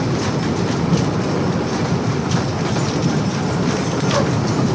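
Train of the Scenic Railway, a wooden side-friction roller coaster, rolling along its track: a steady low rumble of wheels with irregular clacks.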